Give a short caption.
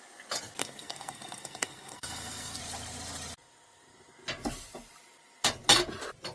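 Tap water running into a kettle in a stainless steel sink, a steady rush that stops suddenly when the tap is shut, after a few clinks of handling.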